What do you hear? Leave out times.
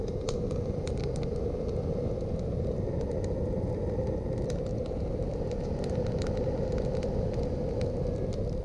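Wood fire in a homemade steel rocket stove roaring under forced draught from a small 12-volt fan pushed right down into the air inlet, with sharp crackles from the burning wood.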